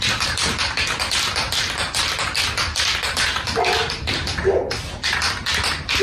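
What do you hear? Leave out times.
Aerosol spray can of primer hissing as it is sprayed, in long passes.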